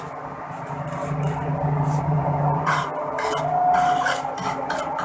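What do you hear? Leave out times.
Wooden spatula scraping and stirring dry salt across a nonstick wok as the salt is dry-roasted: a gritty rasp in short, irregular strokes.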